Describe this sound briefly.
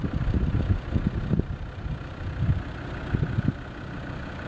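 Land Rover Defender's engine idling steadily, with low rumbles and bumps from wind and handling on the microphone.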